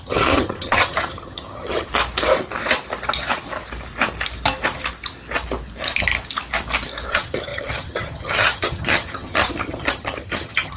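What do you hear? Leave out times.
Close-miked eating: wet slurping of thin wheat noodles in broth, with moist chewing and lip smacks.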